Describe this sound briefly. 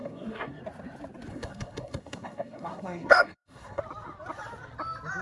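Roosters crowing and clucking.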